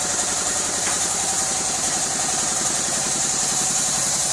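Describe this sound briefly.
Sawmill band saw running steadily while its blade rips lengthwise through timber, a continuous machine drone with a steady high whine over it.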